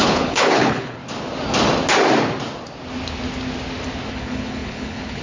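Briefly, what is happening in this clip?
Pistol shots fired in an indoor range, about ten in all, mostly in quick pairs, each with a ringing echo off the walls.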